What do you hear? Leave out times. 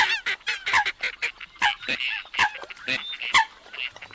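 Waterfowl calling.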